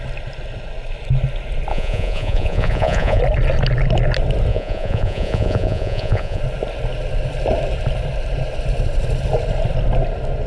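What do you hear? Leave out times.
Muffled water noise heard through an underwater camera just below the surface: a steady low rumble with several louder sloshing bursts.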